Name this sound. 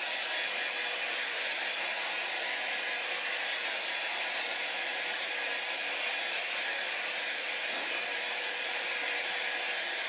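hair dryer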